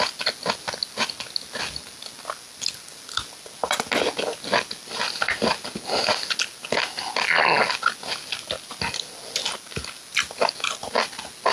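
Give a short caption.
Close-miked chewing of a piece of soft fruit.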